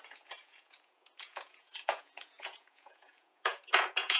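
Plastic model-kit parts trees clicking and clattering as they are handled and pulled from a plastic bag, with the loudest clatter near the end.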